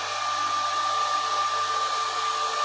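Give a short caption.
Reverse-osmosis water purification plant running: a steady, unbroken rushing noise from its pump motor, with a constant high whine and a low hum.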